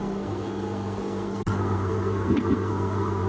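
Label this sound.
spoon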